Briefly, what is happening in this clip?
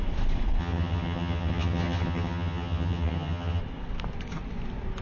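Mercedes-Benz Citaro C2 Euro 6 city bus idling at a standstill, a steady low rumble.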